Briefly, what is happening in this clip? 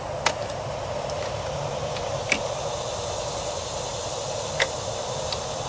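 Scattered sharp clicks and snaps of a headlight bulb's retaining clips and the plastic headlight housing being handled as new retaining clips are fitted, over a steady high insect drone.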